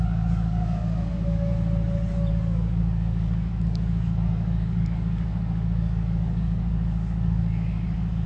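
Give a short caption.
Steady low drone of a neighbour's motor-driven equipment running. Faint falling wails rise above it a few times.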